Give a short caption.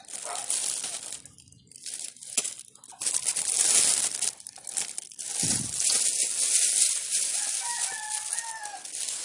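A thin plastic bag crinkling and rustling as it is handled, in uneven bursts with short pauses. A few faint, short, falling high calls sound under it.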